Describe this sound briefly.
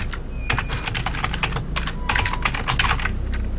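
Computer keyboard being typed on in quick runs of keystrokes with short pauses, as a username and password are entered, over a steady low hum.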